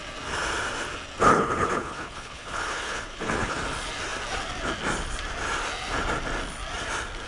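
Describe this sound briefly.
Electric off-road motorbike ridden over a dirt track's whoops: motor whine rising and falling with the throttle over tyre and chain noise and the rattle of the bike over bumps.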